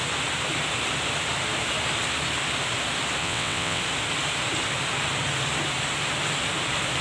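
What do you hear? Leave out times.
Steady rain falling on palm fronds and garden foliage, an even hiss without let-up.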